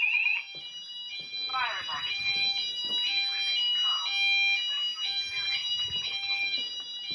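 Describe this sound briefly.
Fire alarm sounders going off after a smoke detector has been triggered in a system test. A loud, steady high-pitched tone sounds in two long blasts, over an alternating stepped-tone alarm and a recorded spoken voice message from a Fire Cryer voice sounder.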